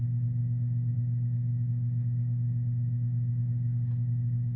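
Steady low mechanical hum, even in level throughout, with a faint tick about four seconds in.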